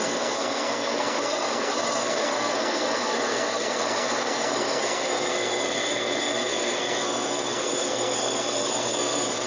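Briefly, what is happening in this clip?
Toshiba VC-CF30R cyclone canister vacuum running steadily on its low setting with a whining motor.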